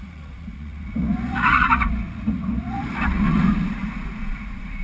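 Supercharged 6.2-litre V8 of a 2009 Cadillac CTS-V revving hard twice with tyres squealing, as in a burnout before a drag run, over a steady idle rumble.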